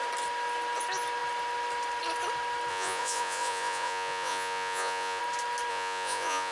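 Scattered light clicks and taps of small brass lock pins and a lock-cylinder shell being handled and set down. A steady high tone hums throughout underneath.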